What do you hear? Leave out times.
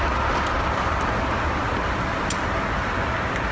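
A few faint, sharp clicks of a hand driver and bolts while a steering wheel's mounting bolts are threaded in by hand, over a steady low background rumble.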